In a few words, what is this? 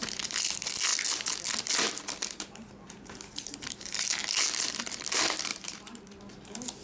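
foil wrapper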